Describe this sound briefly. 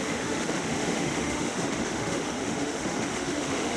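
EF64 electric locomotive hauling a long rake of unpowered 205-series commuter cars past on curved track: steady rumble of steel wheels on rail with clicks over rail joints and a few brief high squeals.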